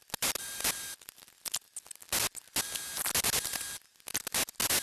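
Hand tools clicking and clanking against a transmission case and its brackets as parts are taken off, in irregular sharp clicks with short stretches of steady hiss between them.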